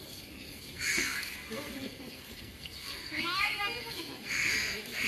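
Crows cawing, several separate harsh caws at intervals: one about a second in, another about three seconds in, and a third a second later.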